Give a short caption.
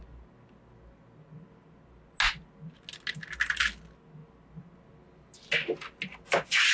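Small magnetic balls clicking and clattering as rings and discs of them are handled and set down: several short bursts of crisp rattling and a few sharp single clicks.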